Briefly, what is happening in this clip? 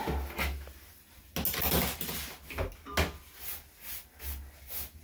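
A hand brush sweeping clipped dog hair off a grooming table.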